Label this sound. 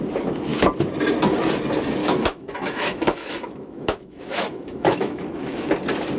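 coal handling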